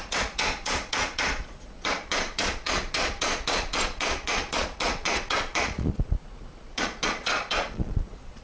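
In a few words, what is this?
hammer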